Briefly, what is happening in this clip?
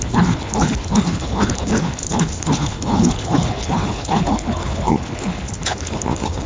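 Small dog panting in quick, rhythmic breaths as it trots along on a leash.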